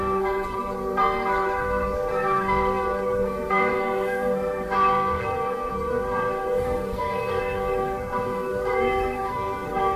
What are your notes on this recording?
Just as we arrived in our place at Antibes, all the bells in the locale started to ring. It was just after four, a Saturday afternoon. I was unpacking my stuff, and Mark's boys were doing the same downstairs. I set up the EDIROL R-09 beside an open window, so as to capture a little snippet of the lovely bells. You can just about hear us talking in the background, my suitcase zip, and the swifts (or perhaps swallows, I'm not sure?) circling in the air after the bells have stopped ringing and the sound has completely died away.